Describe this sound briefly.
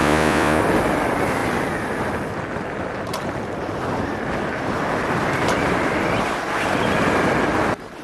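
Wind buffeting the microphone and tyre noise from a moving E-Mobo DuoTork dual-motor electric kick scooter.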